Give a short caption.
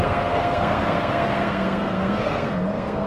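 Off-road vehicle engines revving hard up a dirt hill climb, their pitch repeatedly rising and falling through gear changes.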